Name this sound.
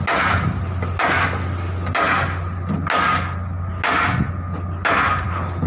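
hammer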